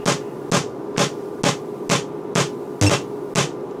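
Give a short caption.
Rebuilt hand-held Tesla coil, driven by a staccato interrupter, firing short spark discharges.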